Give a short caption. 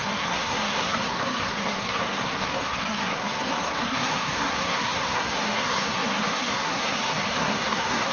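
A small stream cascading over mossy boulders into a pool: a steady rush of splashing, churning water.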